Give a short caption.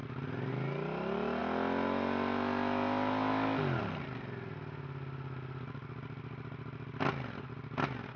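Yamaha MT-07's parallel-twin engine idling through a Scorpion carbon slip-on exhaust with its baffle fitted.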